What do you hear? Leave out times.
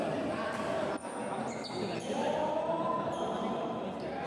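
Badminton rally: rackets strike the shuttlecock at irregular intervals, with shoes hitting the court, all echoing in a large hall.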